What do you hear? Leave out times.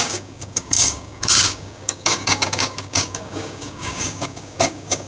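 Screwdriver working screws out of a computer power supply's sheet-metal case: irregular clicks and short scrapes of the bit against the screw heads and metal.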